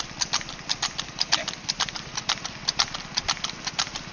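Water buffalo bull's hooves clopping on asphalt at a brisk trot, several sharp clops a second, as it pulls a cart. A steady low rumble of the cart's wheels on the road runs beneath.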